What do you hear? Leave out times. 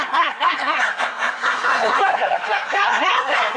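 Several women laughing together, overlapping bursts of laughter.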